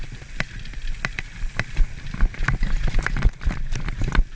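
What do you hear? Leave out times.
Mountain bike riding fast down a rough dirt singletrack, heard from the rider's own camera: a constant irregular rattle and knocking of the bike over bumps over a steady low rumble.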